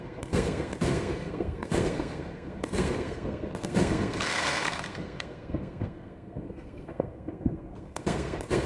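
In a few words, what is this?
fireworks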